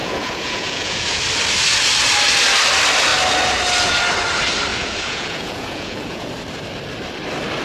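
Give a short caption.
Boeing 777-300ER's twin GE90-115B turbofans at take-off thrust as the airliner takes off and passes.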